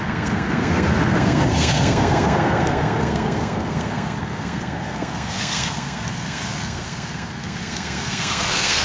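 Wind buffeting the microphone, swelling about one and a half seconds in, with three brief scratchy rustles of fingers digging in loose soil, near the start, in the middle and near the end.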